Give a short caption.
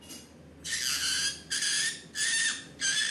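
Green-cheeked conure calling.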